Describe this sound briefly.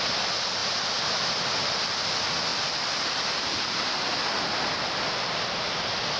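Sea surf breaking and washing up a pebble beach, a steady, unbroken rush of water.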